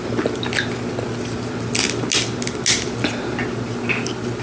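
King crab leg shell cracking and snapping as it is pulled apart by hand, with a few short sharp cracks about two to three seconds in.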